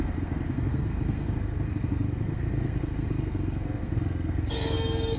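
Dirt bike engine running steadily under way. Near the end a horn sounds twice, a longer honk and then a short one.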